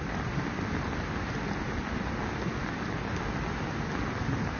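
Heavy rain falling steadily, mixed with the rushing of a swollen, rising river in flood.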